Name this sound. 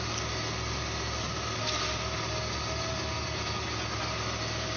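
truck engine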